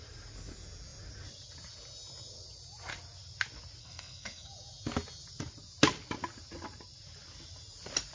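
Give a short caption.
Steady high chirring of insects.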